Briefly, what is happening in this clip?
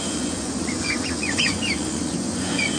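Young buff Brahma chickens and turkey poults peeping, many short high chirps scattered through, over a steady low hum.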